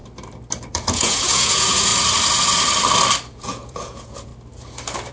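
Cordless drill spinning for about two seconds as it backs out an outlet's long mounting screw, with a few clicks just before it starts. Light clicks and rattles follow as the outlet is handled.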